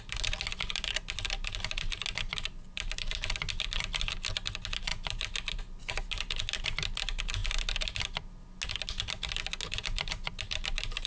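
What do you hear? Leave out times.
Steady fast typing on a Geonworks W1-AT keyboard built plateless on a 1.2 mm PCB with vintage three-pin Cherry MX Black linear switches: a dense stream of key clacks with a few brief pauses. The builder finds the sound a bit thin, which he puts down to the 1.2 mm PCB.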